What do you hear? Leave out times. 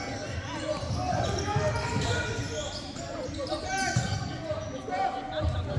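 Basketball dribbled on a gym floor in repeated bounces.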